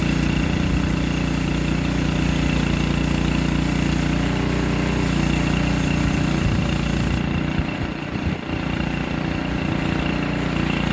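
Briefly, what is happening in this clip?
Portable bandsaw sawmill's small gasoline engine running steadily while the band blade cuts along a log.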